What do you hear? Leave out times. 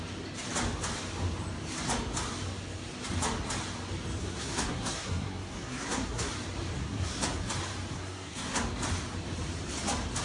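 Coil feeding line running with a stamping press.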